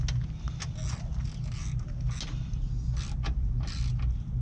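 Scattered clicks and light scrapes of plastic and metal as a projector headlight housing is handled and fastened with a hand tool, the sharpest click about halfway through, over a steady low rumble.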